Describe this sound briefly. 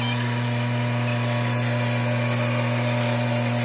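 John Deere compact tractor's diesel engine running at a steady speed while it pulls a roller crimper, with a strong even hum.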